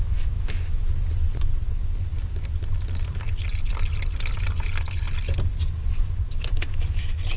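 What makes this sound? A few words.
pouring water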